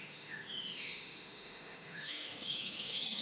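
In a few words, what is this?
bird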